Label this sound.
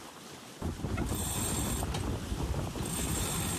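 winch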